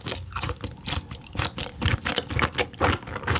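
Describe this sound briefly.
Wet chewing of raw yellowtail sashimi: soft, irregular smacking and squishing mouth sounds.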